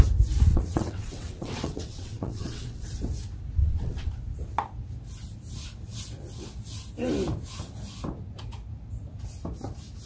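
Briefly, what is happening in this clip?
Bristle brush stroking wood stain onto bare wooden boards: repeated short scraping brush strokes along the grain.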